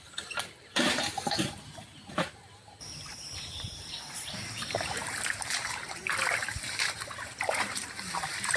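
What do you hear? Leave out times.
Shallow muddy water splashing and sloshing as it is scooped with bowls and groped through by hand in a drained ditch.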